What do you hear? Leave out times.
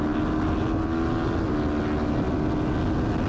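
Onboard sound of a twin-cylinder race motorcycle engine at racing speed, with wind rush. The revs stay high for most of the stretch.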